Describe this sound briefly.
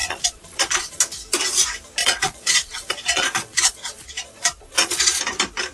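Metal spatula clanking and scraping against a wok as egg fried rice is stirred and tossed.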